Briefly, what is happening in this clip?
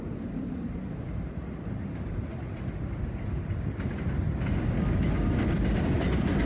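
Elevated subway train running along the steel structure.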